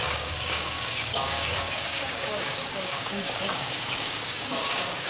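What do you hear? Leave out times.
Thaen mittai dough balls sizzling steadily in a large iron kadai of hot oil as a long metal skimmer stirs them, with a few scrapes and clinks of the skimmer against the pan.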